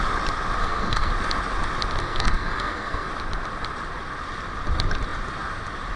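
Creek whitewater rushing steadily around a kayak running a rapid, with short sharp splashes and knocks from paddle strokes and spray scattered through.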